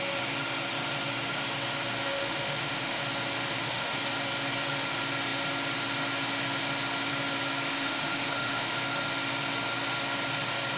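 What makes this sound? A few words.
CNC router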